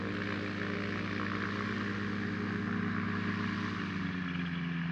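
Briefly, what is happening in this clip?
A Dominator gyroplane's engine and pusher propeller running steadily on the ground.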